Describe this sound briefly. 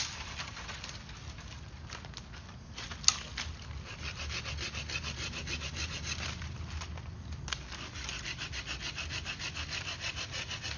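Dry dead branches snapping.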